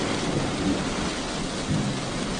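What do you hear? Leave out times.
Steady rain falling, with low rumbles of thunder swelling and fading several times.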